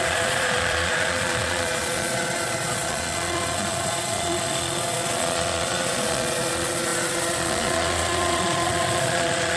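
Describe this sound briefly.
Desktop CNC router spindle running a single-pitch thread mill that cuts an external thread on aluminium, with a steady whine.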